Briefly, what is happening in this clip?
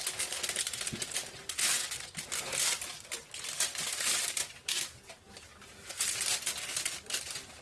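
Aluminium foil crinkling and crackling in irregular small clicks as a whole fish is handled on it and stuffed with lemongrass stalks.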